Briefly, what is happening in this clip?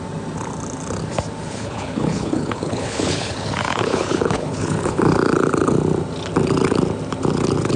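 Domestic cat purring close to the microphone as it sniffs and starts to eat pieces of smoked salmon.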